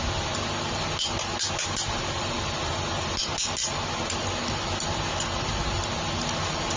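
Sharp metal clicks and clinks of a screwdriver against the screws and steel casing of a small freezer condenser fan motor being reassembled, in two quick clusters of four or five with a few lighter ticks after, over a steady background hum.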